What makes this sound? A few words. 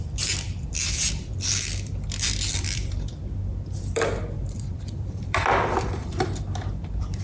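ratchet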